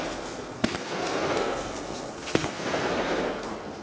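Men Shun 'Reign of Terror' multi-shot firework cake firing shot after shot. Two sharp bangs about a second and three-quarters apart stand out over a continuous rushing hiss of bursting stars.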